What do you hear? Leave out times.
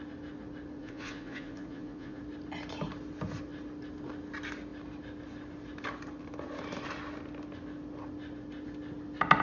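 Brownie batter being scraped out of a mixing bowl into a glass baking dish: soft scraping and occasional clicks of the spatula against the bowl over a steady low hum.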